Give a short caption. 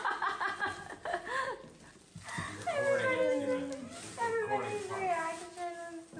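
A woman laughing and exclaiming in excitement.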